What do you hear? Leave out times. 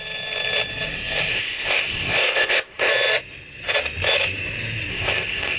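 Steelman wireless ChassisEAR receiver's speaker giving about a dozen irregular bursts of crackling static and scraping over a steady high-pitched whine, while the unit's channel is switched from the passenger-side wheel sensor to the driver's-side one.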